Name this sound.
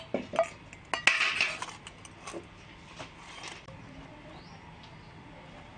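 mixing bowl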